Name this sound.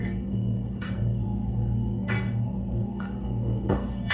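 spoon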